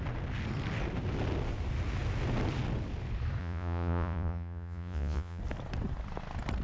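Wind buffeting a small action-camera microphone during a tandem parachute descent, a loud low rumble. It eases about four seconds in as the pair touch down, and a few sharp clicks and knocks follow.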